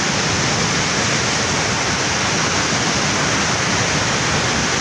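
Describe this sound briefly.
A river in flood, its churning, muddy torrent rushing past in a loud, steady wash of water noise.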